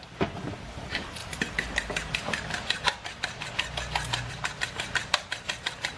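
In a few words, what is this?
spoon stirring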